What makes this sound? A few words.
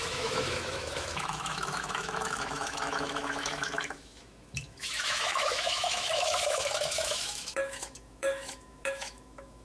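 rice washing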